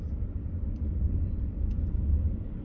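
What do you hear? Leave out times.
Road and engine noise heard inside a moving car's cabin.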